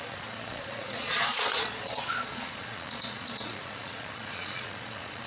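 Computer mouse buttons clicking, several times and often in quick pairs, over a faint steady hum. A brief, louder rush of noise comes about a second in.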